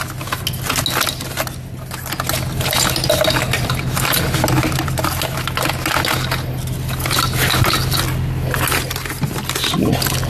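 Engine wiring harness in corrugated plastic loom being pulled out by hand: irregular clicks, rattles and rubbing of the loom and its connectors against engine parts, over a steady low hum.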